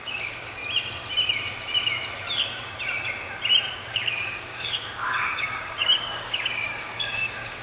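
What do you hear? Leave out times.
Songbirds singing at dawn.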